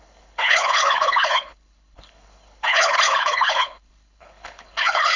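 A male turkey gobbling three times, about two seconds apart, each gobble a rapid rattling call lasting about a second.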